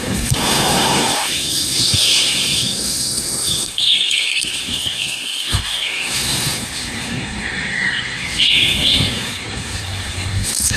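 Jet torch lighter clicking on and hissing, briefly near the start and then steadily and louder from about ten and a half seconds in, with scattered faint clicks and a few short bird chirps in between.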